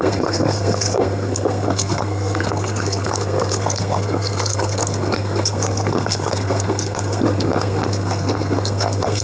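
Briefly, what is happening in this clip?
Wet crushed-chalk paste being scooped with a spoon and chewed close to the microphone.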